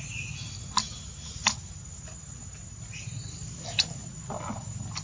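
A steady, high-pitched insect drone, with five short sharp clicks spread through it.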